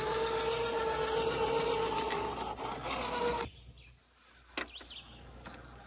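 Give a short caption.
Small RC rock crawler's motor and gears whining steadily as it drives over rock.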